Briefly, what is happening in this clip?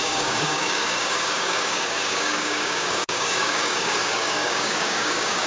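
Handheld hair dryer blowing steadily at close range.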